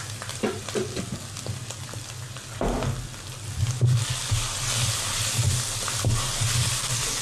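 Chilli and onion frying in oil in a frying pan, sizzling, louder from about halfway through. A wooden spatula scrapes and knocks against the pan as the mixture is stirred.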